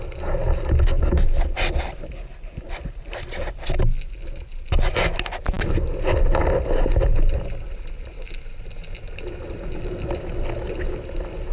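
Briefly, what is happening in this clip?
Underwater sound through a camera's waterproof housing.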